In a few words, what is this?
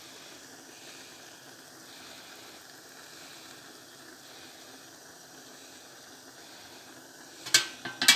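pot lid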